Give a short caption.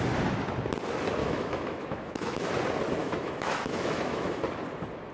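Bonfireworks 'Bloody Chameleon' firework battery firing shots into the air.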